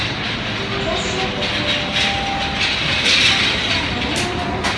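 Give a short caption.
Department-store escalator running, a steady mechanical noise of the moving steps.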